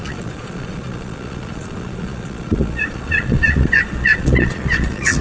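Wild turkeys calling: about three seconds in comes a run of roughly eight short, evenly spaced yelps, about three a second, with low rumbling thumps underneath.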